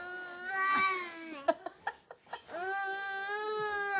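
A one-year-old girl's voice, with her mouth pressed against a foil balloon: two long, steady-pitched calls, the second starting a little under three seconds in, with a few short clicks in the gap between them.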